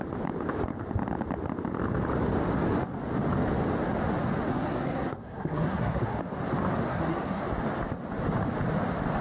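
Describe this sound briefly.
Fireworks display.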